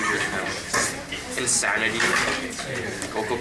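Indistinct voices of students talking in a classroom, with no clear words, including a high-pitched voice.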